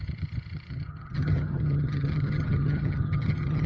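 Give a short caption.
Snowmobile engine idling with an even pulsing beat.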